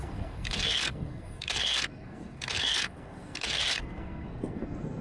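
Four short hissing bursts, evenly spaced about a second apart, over a low background rumble.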